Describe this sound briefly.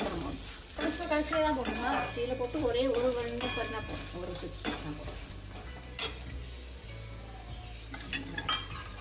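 Perforated steel spoon stirring and scraping dal, red chillies and nuts around an aluminium kadai, with repeated clicks and scrapes of metal on the pan over the light sizzle of the ingredients roasting in coconut oil.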